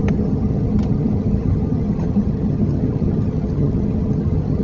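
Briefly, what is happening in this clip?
Airbus A321neo's CFM LEAP-1A turbofan engines heard from inside the cabin, running at taxi power: a steady hum over a low rumble.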